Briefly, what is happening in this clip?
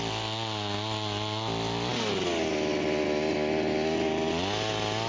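Gasoline chainsaw running and cutting a log into firewood rounds: between its steady idle.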